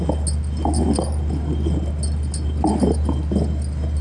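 Stone pestle being turned and worked in a round stone grinding basin, with soft irregular knocks and scrapes and light clinks of bangles, over a steady low hum.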